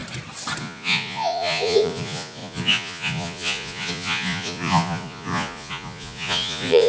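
Pug making short whines and grunts while it spars with a cat, with scattered taps of paws on a tile floor.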